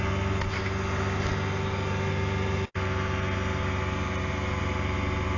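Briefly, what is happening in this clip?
Challenger I ultralight's engine and propeller running at a steady cruise power in flight, heard from the open cockpit with wind noise.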